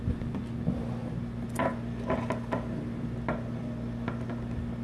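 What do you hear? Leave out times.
Scissors clipping the tiny motor plugs off thin motor wires: a few sharp snips.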